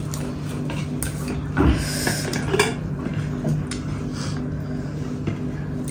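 Scattered clinks and scrapes of cutlery against dishes while people eat, over a low steady hum.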